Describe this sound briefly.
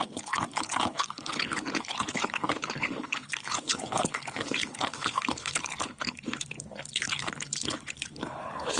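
Close-miked eating of cold raw-fish soup with noodles.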